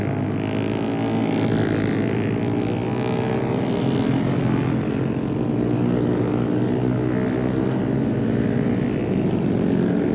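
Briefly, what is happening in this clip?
Several small motorcycles and scooters passing through a tight bend one after another, their engines revving up and down in pitch as each rider brakes and accelerates, with several engines overlapping.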